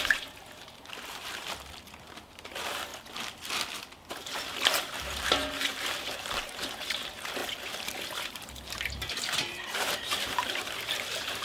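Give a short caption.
A few knocks and rustles as napa cabbage leaves are handled.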